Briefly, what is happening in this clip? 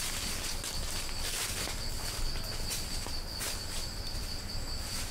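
Insects droning with one steady high-pitched tone, faint.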